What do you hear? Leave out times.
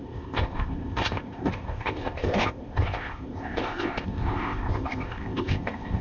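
Mini excavator's bucket and thumb prying up and breaking an old concrete slab: repeated knocks and cracks of concrete.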